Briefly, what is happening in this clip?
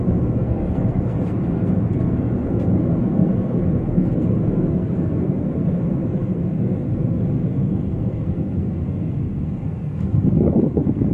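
Road and engine noise heard from inside a moving car.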